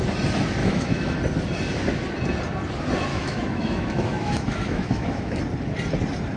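Passenger coaches of the Durango & Silverton narrow-gauge railroad rolling past close by: a steady rumble of steel wheels on rail, with the clickety-clack of wheels crossing rail joints.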